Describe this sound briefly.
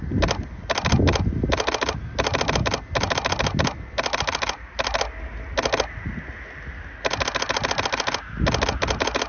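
Canon 7D DSLR shutter firing in rapid bursts of continuous shooting, loud and close because the recording phone is mounted on the camera. The bursts come in short runs.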